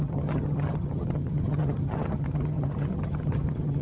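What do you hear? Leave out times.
Wind buffeting the microphone of a moving motorbike, a loud steady low rumble.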